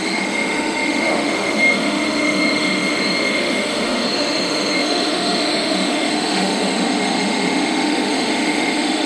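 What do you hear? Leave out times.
Steel pipe induction annealing line running: a steady high-pitched whine with a fainter tone above it, over machinery noise and a lower hum that drops out and returns several times.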